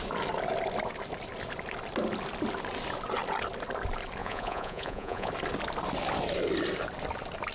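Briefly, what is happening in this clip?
A long wooden spoon stirring raw chicken pieces through thick, wet curry sauce in a large aluminium cooking pot: irregular sloshing strokes with scattered sharp clicks.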